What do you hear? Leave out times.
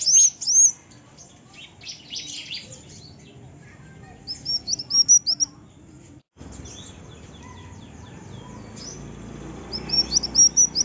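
Female kolibri wulung sunbird calling.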